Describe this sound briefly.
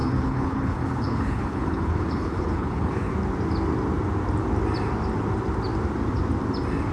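A small bird chirping.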